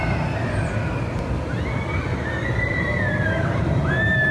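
Roller coaster train running along its steel track: a steady low rumble with high drawn-out squealing tones over it, getting louder about three and a half seconds in as the train comes closer.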